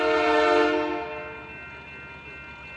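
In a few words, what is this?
train horn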